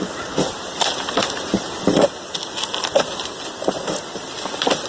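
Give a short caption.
Bark being pried and peeled off a felled log with a long-handled tool: irregular sharp knocks and cracks of the blade against the wood and the bark splitting away, about a dozen in all.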